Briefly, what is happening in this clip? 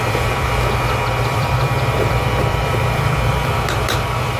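Hair dryer, turned down, blowing air into a coal forge: a steady whirring hum.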